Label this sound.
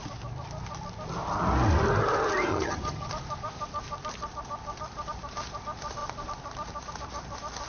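bird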